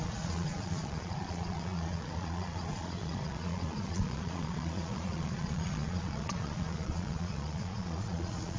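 Steady low rumble of road traffic with an even hiss over it, and a couple of faint clicks partway through.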